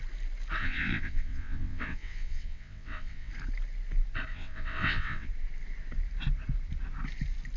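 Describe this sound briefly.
Sea water sloshing and gurgling around a camera held at the surface.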